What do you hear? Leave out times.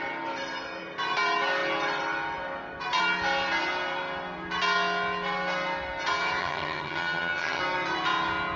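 The ten-bell church ring in D-flat, rung in the Veronese system: many bells striking one after another in quick, overlapping succession.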